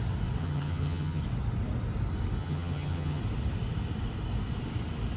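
A steady low mechanical rumble, joined about two seconds in by several thin, steady high-pitched whining tones.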